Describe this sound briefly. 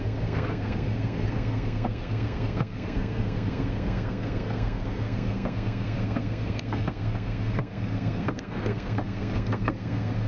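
Old Nissan Patrol 4x4 driving through snow, heard from inside the cab: a steady low engine drone with scattered knocks and rattles from the body over the rough track.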